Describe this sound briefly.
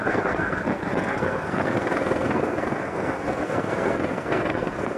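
Go-kart engine heard from a camera mounted on the kart, running at speed, its pitch rising and falling with the throttle through the corners. Other karts run close ahead.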